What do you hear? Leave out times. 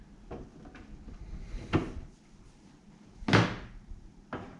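Hard plastic parts of a Picobrew Z1 step filter knocking and clacking as they are handled, fitted together and set down on a countertop.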